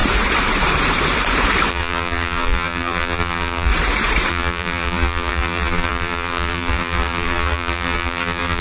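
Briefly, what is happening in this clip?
Steady rushing of flowing water from a small woodland stream, even throughout, with a low rumble underneath.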